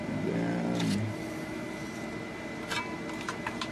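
A short low hum from a voice about half a second in, then a sharp click and, near the end, a quick run of light clicks and taps from small tools and parts being handled on a workbench. A faint steady high whine sits underneath.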